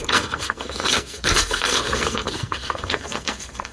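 Sheets of paper rustling and crinkling as they are picked up and handled, a continuous run of irregular crackles.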